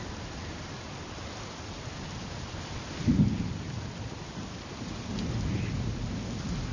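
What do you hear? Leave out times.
Passing prairie thunderstorm: steady rain with rolling thunder.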